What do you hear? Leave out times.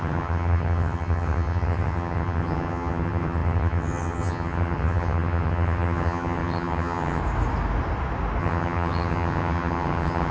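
Small birds chirping now and then, in short high notes, over a steady low rumble.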